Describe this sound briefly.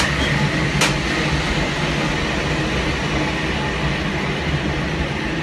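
Fukui Railway 200 series tram running on street track, heard from inside the car: a steady rumble with a low hum.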